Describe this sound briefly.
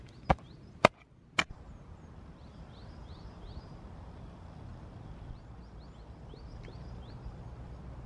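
Short-handled hatchet chopping into grassy turf and soil, about fifteen sharp strikes in two runs, cutting out a block of sod.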